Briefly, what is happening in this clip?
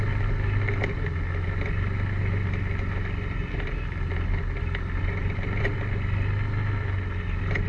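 ATV engine running steadily with a constant low drone while riding a rough dirt trail, with scattered small knocks and rattles over it.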